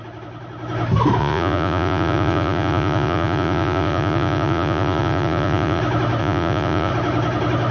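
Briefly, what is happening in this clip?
GM L33 5.3-litre V8 turning over on the starter with the fuel pump off, cranking steadily without firing.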